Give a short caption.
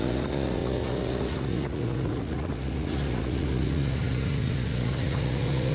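KTM 1290 Super Adventure S V-twin engine accelerating and backing off, its pitch climbing through the revs and dropping again several times.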